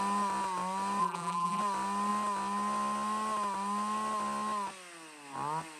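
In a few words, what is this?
chainsaw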